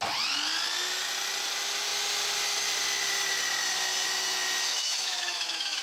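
An electric power tool's motor switches on and quickly spins up to a steady whine. About five seconds later it is switched off and winds down with a falling pitch, fluttering as it slows near the end.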